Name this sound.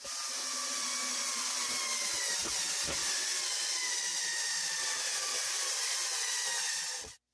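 power drill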